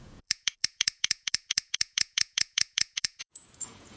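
A rapid, uneven run of sharp, dry clicks, about seven a second, lasting about three seconds and stopping suddenly. It is followed by a faint rustling noise near the end.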